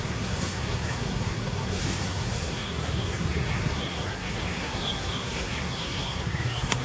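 A run of short, high chirping calls, thin flat notes and quick falling strokes, starting about two and a half seconds in and stopping near the end, over a steady low hum; one sharp click near the end.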